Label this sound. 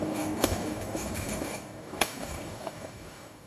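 hammer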